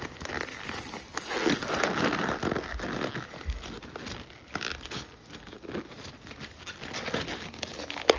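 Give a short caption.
Packaging crinkling and rustling as it is handled, in several irregular bursts.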